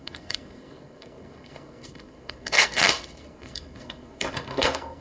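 Cordless drill driving small screws into a plastic RC axle's differential cap in two short bursts, the louder about halfway through and another near the end, with a few light clicks of handling before them.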